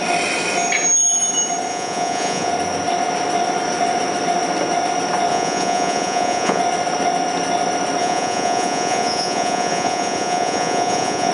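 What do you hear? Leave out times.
Chikuho Electric Railway tram pulling into a stop and braking.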